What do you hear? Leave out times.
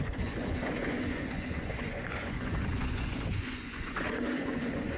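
Mountain bike ridden along a dry dirt trail.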